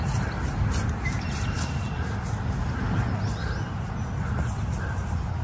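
Wind buffeting the phone's microphone as a steady low rumble, with one sharp thud right at the start: a child's foot kicking a soccer ball on grass.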